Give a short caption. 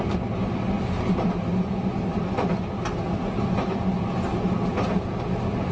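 Czech Railways class 854 diesel railcar running along the line, heard from the driver's cab: a steady diesel engine hum with wheels clicking over rail joints.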